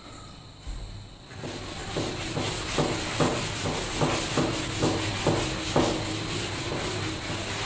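Chalkboard duster rubbed back and forth over a chalkboard, wiping off chalk writing: a rasping scrub in quick strokes, about three a second. It starts about one and a half seconds in and stops about seven and a half seconds in.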